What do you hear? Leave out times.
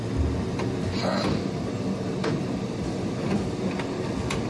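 Printer running as it prints a photo.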